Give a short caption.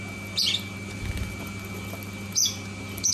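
Lovebirds giving short, high, sharp chirps, one or two at a time.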